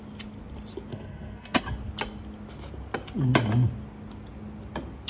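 Spoon and fork clicking against a plate while someone eats: a handful of sharp, separate clicks, with a low steady hum underneath.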